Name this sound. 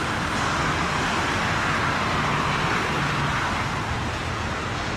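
road traffic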